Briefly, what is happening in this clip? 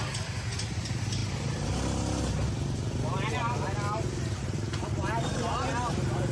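A vehicle engine running steadily, a low hum throughout, with people talking over it.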